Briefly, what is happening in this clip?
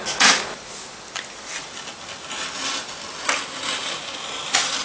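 Embossing stylus pressing and scraping on a thin sheet of gold embossing foil, making irregular sharp clicks and short scratches.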